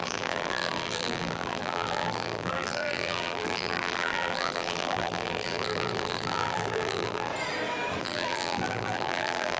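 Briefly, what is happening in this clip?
Basketball being dribbled on a hardwood gym floor during play, under steady chatter and calls from spectators, all echoing in a large gymnasium.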